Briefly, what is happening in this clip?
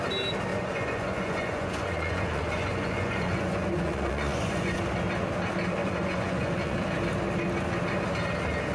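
Sugarcane juice crushing machine running with a steady mechanical drone.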